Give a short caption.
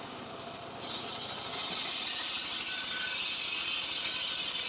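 Homemade circular sawmill's blade cutting lengthwise through a log.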